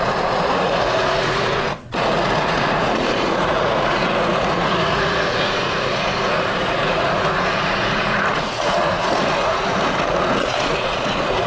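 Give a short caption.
Hand-held immersion blender running in a pot of chunky cooked butternut squash soup, pureeing the squash in its stock.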